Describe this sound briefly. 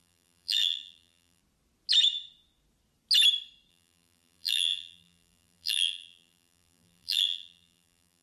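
A recorded bird call played back on a phone.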